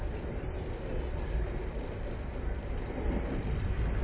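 Steady low rumble of an Amtrak Carolinian passenger train under way, heard from inside the coach: wheels running on the rails.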